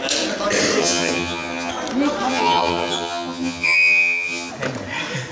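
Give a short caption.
Echoing sports-hall sound of a korfball game.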